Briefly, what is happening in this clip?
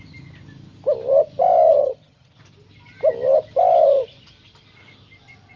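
Spotted dove cooing.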